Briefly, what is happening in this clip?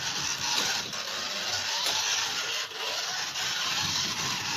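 Scalextric slot cars running on plastic track: small electric motors whining, rising and falling in pitch, with the cars rattling and scraping along the track.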